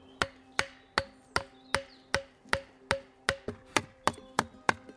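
Large hand-forged knife chopping at the end of a wooden branch, about fourteen sharp strikes at a steady two to three a second that quicken slightly near the end.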